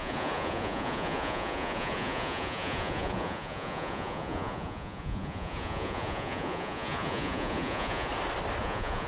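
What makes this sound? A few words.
waves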